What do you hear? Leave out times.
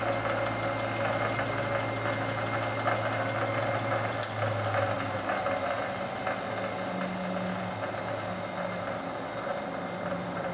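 Standard Modern 11 x 20 engine lathe.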